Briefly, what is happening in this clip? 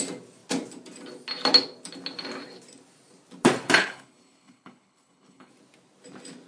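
Metal handling clatter: a small metal ring and metal parts knocking and clinking as the ring is fitted by hand into a stopped lathe's three-jaw chuck. There are several sharp knocks.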